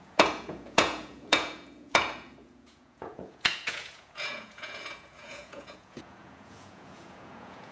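A 3-pound hammer strikes the back of a rust-seized steel brake rotor four times, about half a second apart, each blow ringing metallically. The rotor is still stuck on the hub. A few lighter knocks and one more blow follow, then a scraping, ringing rattle as the rotor is turned by hand.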